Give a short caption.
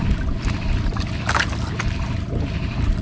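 Jukung outrigger fishing boat on open water: a steady engine hum with wind and water noise and scattered knocks against the hull.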